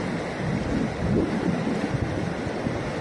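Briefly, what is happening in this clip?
Fast, shallow mountain river rushing steadily over stones, with irregular gusts of wind buffeting the microphone.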